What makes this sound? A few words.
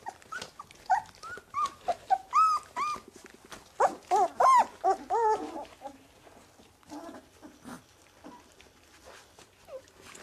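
puppy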